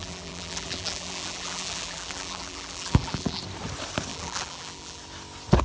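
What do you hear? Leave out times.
Sugarcane leaves rustling and brushing against the phone as it is pushed through the cane, with small crackles over a steady hum.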